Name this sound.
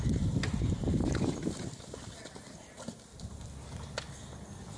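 horse hooves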